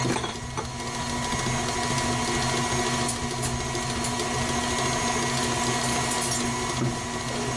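KitchenAid stand mixer's motor running steadily, its beater creaming butter, peanut butter and sugar in a steel bowl, with a few faint clicks along the way.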